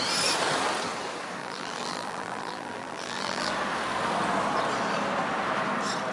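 Brushless electric RC stadium truck (HPI E-Firestorm 10T Flux) driving on asphalt: bursts of high-pitched motor whine and tyre hiss that come and go several times as it is throttled, the strongest near the end.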